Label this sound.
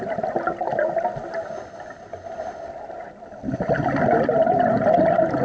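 diver bubbles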